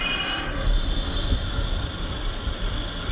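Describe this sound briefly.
Bajaj Pulsar RS200 single-cylinder engine running at low speed in slow traffic, a steady low rumble under road noise.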